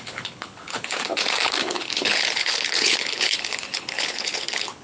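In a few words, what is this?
packaging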